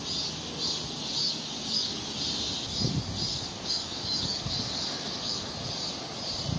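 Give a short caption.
Steady high-pitched, pulsing chirr of summer insects in the trees, with a few brief low rumbles of wind on the microphone.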